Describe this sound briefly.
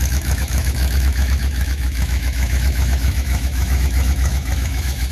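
A 1978 Ford F-250 pickup's engine running as the truck is driven out of a shop bay and across a lot.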